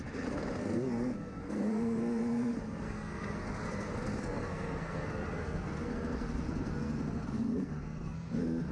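Off-road vehicle engine running on a rough trail, its revs rising and falling with the throttle, with short dips in level about a second in and near the end.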